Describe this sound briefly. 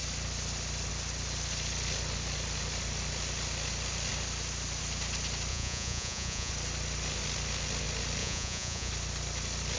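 A 5000 psi pressure washer running steadily, its engine's steady drone under the hiss of the high-pressure jet spraying against a rusted, pitted 1/4-inch steel wheel.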